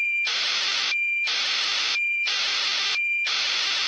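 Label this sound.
radio static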